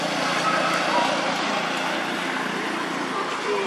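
Steady outdoor background noise with faint, indistinct distant voices.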